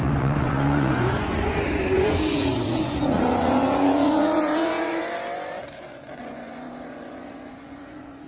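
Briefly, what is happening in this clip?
Dodge Challenger's engine and exhaust accelerating hard past and away: a loud steady drone.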